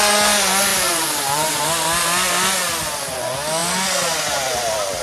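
Two-stroke gas chainsaw running loud, its engine pitch rising and falling again and again as the throttle is worked.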